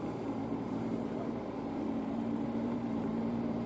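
A steady mechanical drone with a constant low hum that holds one pitch throughout.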